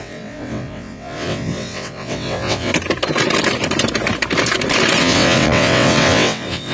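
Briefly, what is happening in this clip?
Shopping bags and packages rustling and knocking as they are handled in an open car boot, with a dog heard now and then.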